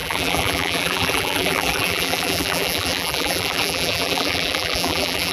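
Child's bicycle with training wheels rolling over brick pavers, a steady rattling clatter of the frame and small wheels.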